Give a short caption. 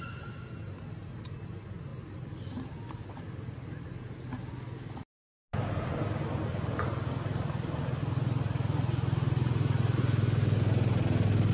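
Steady high-pitched insect drone from crickets or cicadas.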